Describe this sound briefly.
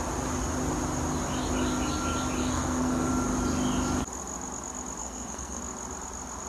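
Steady high-pitched insect trill with short bursts of bird chirps and repeated short, even whistled notes.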